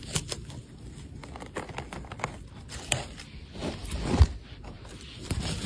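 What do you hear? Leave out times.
Footsteps on forest-floor litter and a body pushing through dry conifer twigs and branches: irregular crackling, rustling and twig snaps, with a few sharper snaps standing out.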